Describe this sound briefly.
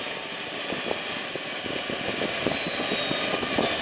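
Radio-controlled model MiG-21's jet turbine running with a high whine.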